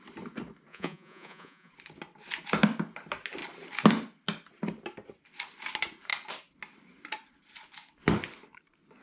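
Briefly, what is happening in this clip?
Hands fumbling with a rewind pull-start's cord and handle: irregular clicks, taps and rattles of small plastic and metal parts.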